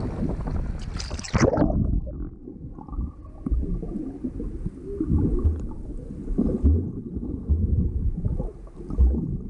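Water heard through a waterproof action camera: surface splashing and wind until the camera goes under about one and a half seconds in, then muffled underwater sloshing and gurgling with irregular dull low thumps.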